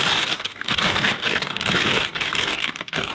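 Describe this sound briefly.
Plastic bags and food packaging crinkling and rustling as they are handled, in irregular bursts throughout.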